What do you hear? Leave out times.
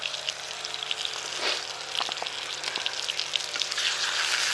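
Slices of deer heart frying in a skillet over a campfire.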